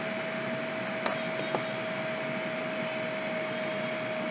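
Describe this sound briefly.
Steady machine hum with hiss and a couple of fixed tones, like a fan or appliance running in a small room. A few faint, scattered clicks of the kind a computer mouse makes.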